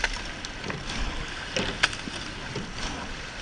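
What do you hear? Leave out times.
A racing eight being rowed: a steady rush of water.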